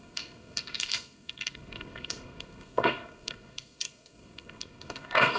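Three small astrological dice clicking lightly against each other and the tabletop as they are shaken and cast: a handful of faint, scattered clicks spread over several seconds.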